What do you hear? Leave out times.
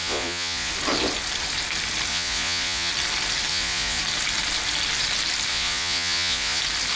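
A thick ribeye steak sizzling in hot olive oil in a frying pan, a steady crackling hiss that grows slowly louder as the pan heats, with a few short pops and soft knocks.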